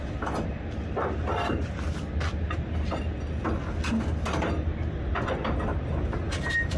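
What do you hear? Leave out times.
Irregular clinks and knocks from handling load-securing gear, with a few louder scraping rushes, over a steady low rumble.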